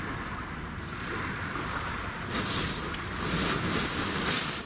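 Steady hiss of the sea and wind, then from about halfway crunching footsteps close by.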